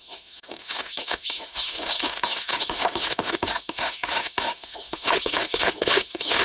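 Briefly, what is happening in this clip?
A metal blade scraping and chipping charred wood from the inside of a burnt-out log being hollowed into a mortar, in rapid, uneven strokes with a few sharp knocks.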